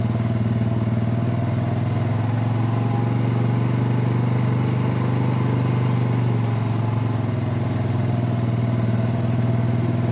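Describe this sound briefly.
Polaris 570's single-cylinder engine running steadily while the machine drives along, with no rise or fall in speed.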